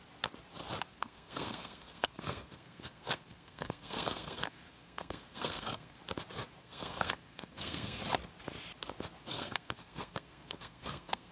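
Zebra Sarasa 1.0 mm gel pen writing Chinese characters on gridded practice paper: quiet, scratchy pen strokes broken by sharp taps as the tip meets the paper, with a couple of longer drawn strokes about three and a half and seven and a half seconds in.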